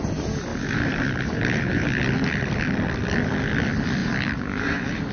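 Several motocross bikes racing through a corner, their engines revving up and down. A higher, pulsing engine note comes in about a second in and fades near the end.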